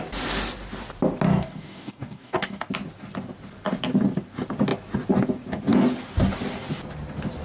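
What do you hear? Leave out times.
Hands working a plastic jug: irregular bouts of rubbing and scraping as a marker traces a line on the plastic, and a utility knife blade cutting into the jug. Sharp small clicks and knocks of plastic being handled come between the scrapes.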